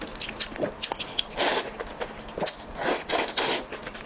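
Close-miked eating: chewing a mouthful of saucy, broth-soaked meat, with wet clicking mouth sounds and louder noisy bursts about one and a half seconds in and again near the end.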